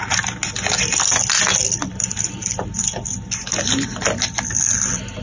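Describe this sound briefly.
Wooden busy cube toy being handled: scattered clicks, knocks and small jingling rattles as its panels, spinner and fittings are turned and fiddled with.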